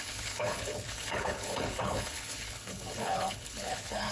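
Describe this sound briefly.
Mahi-mahi fillets sizzling as they pan-sear in a frying pan, under repeated sharp clinks and knocks of cookware as a glass baking dish and metal tongs are handled.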